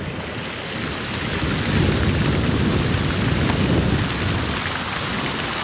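Outdoor sculpture fountain's jets spraying and splashing into the basin: a steady rushing hiss of falling water, with a heavier low rumble between about two and four and a half seconds in.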